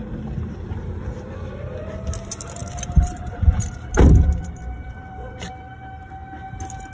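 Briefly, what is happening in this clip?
Outdoor tornado warning siren, heard from inside a car, winding up.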